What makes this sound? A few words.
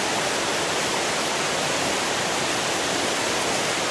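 river rapids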